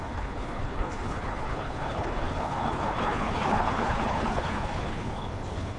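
Wind buffeting the microphone with a low rumble, while a distant vehicle's noise swells and fades around the middle. A faint high chirp repeats about twice a second.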